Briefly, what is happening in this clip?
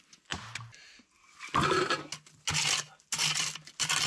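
Bow saw cutting through a log on a sawbuck: repeated back-and-forth rasping strokes in two runs.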